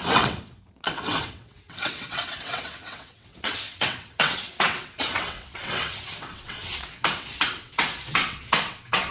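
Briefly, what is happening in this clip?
Old plaster being scraped off the foot of a wall in a few irregular strokes.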